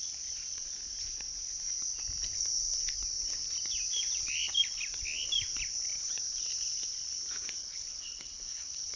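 A steady, high-pitched chorus of jungle insects calling, with a few short bird chirps around the middle.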